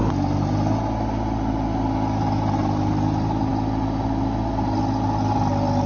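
Kubota 21 hp 4WD mini tractor's diesel engine running steadily under load, pulling a rotavator through a flooded paddy field for puddling.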